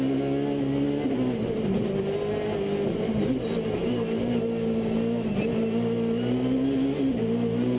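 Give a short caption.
Citroën Xsara Kit Car's two-litre four-cylinder rally engine heard inside the cabin at racing pace, revs repeatedly climbing and falling through quick gear changes.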